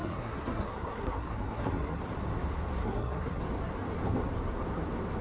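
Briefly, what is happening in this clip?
Nishitetsu Tenjin Ōmuta Line limited express train running, heard from inside the passenger car: a steady low rumble of wheels on rails and running gear, with an even hiss above it.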